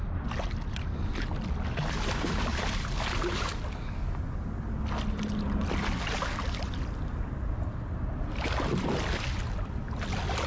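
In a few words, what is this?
water splashing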